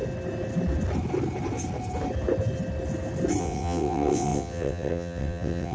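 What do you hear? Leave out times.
Passenger train coaches running past over the rails, a continuous rumble with wheel clicks. Over it.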